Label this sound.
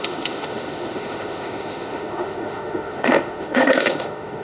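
coin drop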